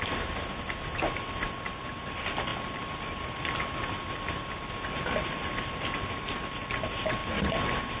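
Weimaraner eating peanuts off a carpet: faint, irregular crunching and clicking as it picks up and chews the pieces, louder for a moment about seven and a half seconds in.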